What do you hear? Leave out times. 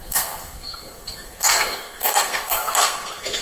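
Computer mouse and keyboard clicks: about ten short, sharp clicks at irregular intervals.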